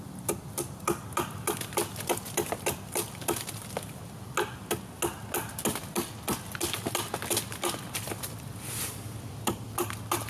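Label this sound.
hatchet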